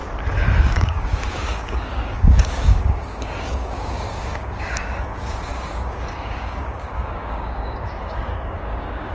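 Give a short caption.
Steady outdoor background noise picked up by a handheld phone microphone.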